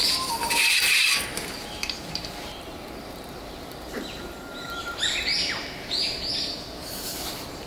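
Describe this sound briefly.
Cake flour being sifted: a metal mesh sieve shaken rapidly over a glass bowl, making a fast, dense rattle.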